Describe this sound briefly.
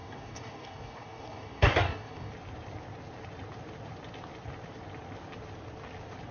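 A wok of shrimp, squash and eggplant simmering in broth, bubbling steadily and softly.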